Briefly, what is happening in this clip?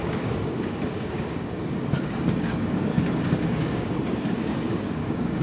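Long train of passenger cars rolling steadily past at a street grade crossing, the wheels clicking irregularly over the rail joints.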